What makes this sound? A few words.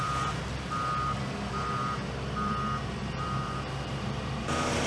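reversing alarm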